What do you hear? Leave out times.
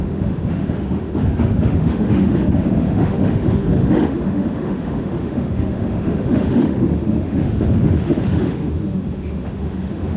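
Freight train's tank cars and covered hopper cars rolling past, a steady rumble of wheels on rail with scattered clicks as the wheels cross rail joints.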